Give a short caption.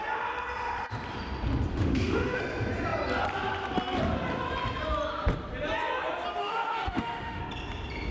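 Indoor futsal game: the ball thudding on the hardwood court among players' shouts, echoing in a large hall.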